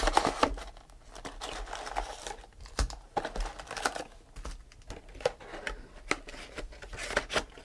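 Trading-card box wrapping and foil packs being torn open and crumpled by hand: irregular crinkling and tearing with sharp crackles throughout.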